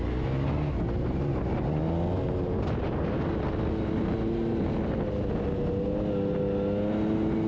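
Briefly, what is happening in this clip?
Side-by-side UTV engine heard from the cab, its pitch rising and falling over and over as the throttle is worked across sand dunes.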